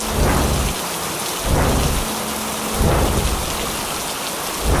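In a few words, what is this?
background noise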